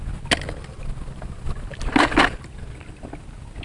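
River water splashing as hands move through it: a light splash about half a second in and a louder one about two seconds in, over a faint low rush.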